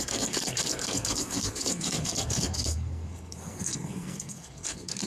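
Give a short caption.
A hand tool rasping in fast, repeated strokes along the edge of a PVC door panel.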